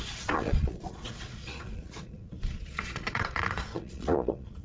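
Sheets of 12x12 scrapbook paper being handled and turned over by hand: several short rustles and slides as each sheet is lifted and flipped.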